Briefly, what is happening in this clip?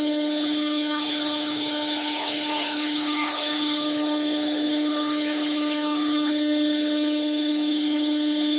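CNC router spindle running at a steady, unchanging pitch as its cutter carves a relief pattern into a wooden door panel. The sound is an even whine mixed with the rasp of the bit cutting wood.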